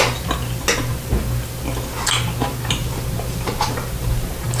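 Metal fork clicking and scraping against a metal sheet pan as food is picked up: about five sharp clicks, irregularly spaced.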